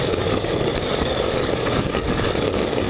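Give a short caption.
Freefall wind rushing over a helmet camera's microphone, a loud steady roar.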